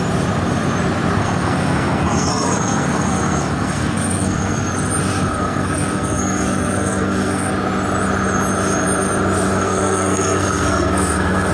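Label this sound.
truck engine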